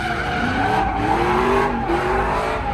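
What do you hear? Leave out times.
Pickup truck doing a burnout in circles: its rear tires squeal in a continuous, wavering screech while the engine revs up again and again.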